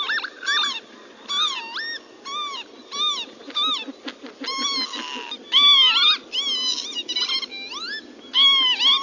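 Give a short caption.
Northern lapwings calling.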